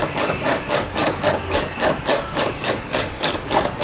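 A stainless screw being turned by hand with a screwdriver into a kayak fitting: an even run of short rasping strokes, about four a second, as the screw is snugged up.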